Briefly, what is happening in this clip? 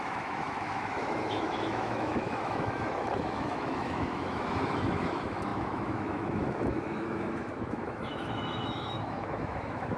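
Road traffic on the street below, with wind gusting on the microphone.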